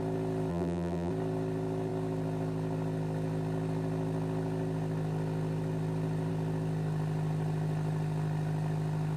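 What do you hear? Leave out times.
Cold start of a 2017 Subaru BRZ's 2.0-litre flat-four through a Corsa cat-back exhaust.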